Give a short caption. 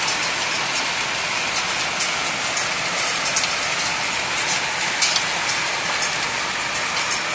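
Heavy rain falling in a steady hiss, with sharp ticks of drops striking close by on the balcony tiles and railing.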